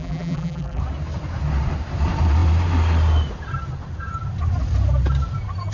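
Motor-vehicle traffic in a narrow street: a low engine rumble that swells about two and a half seconds in and again around five seconds, as vehicles pass close by.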